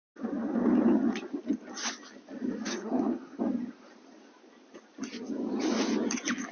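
Wind buffeting the microphone in uneven gusts, starting about half a second in and dropping away briefly around the middle before picking up again.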